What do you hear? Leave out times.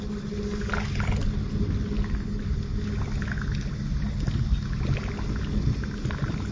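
Yamaha 90 SHO outboard engine running steadily at low speed, a low even hum, with small splashes of water lapping against the hull.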